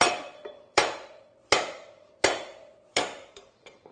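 Hammer striking the driver of a collet-type bearing remover sunk into a sealed wheel bearing: five heavy blows about 0.7 s apart, each ringing briefly, with a few lighter taps between. The bearing is seized in the aluminium hub of a Harley-Davidson front wheel and does not come out.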